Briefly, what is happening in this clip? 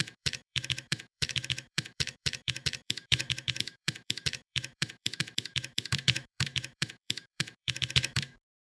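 Rapid typing on a computer keyboard.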